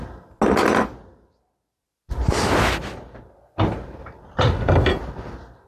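Five sharp knocks and clanks, each fading out within a second, as a steel brake pedal arm and its bracket are handled and worked at a bench vise.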